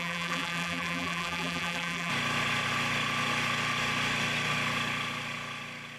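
An engine running steadily at idle, a constant hum with a broad hiss, fading out near the end.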